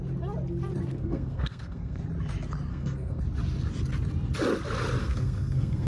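Weighted cast net hitting the water about five seconds in: a brief spattering splash as the ring of mesh and lead weights lands on the surface. A steady low hum runs underneath.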